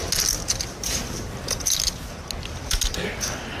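Clay poker chips clicking together in a few short clattering bursts as a player handles his chip stack at the table.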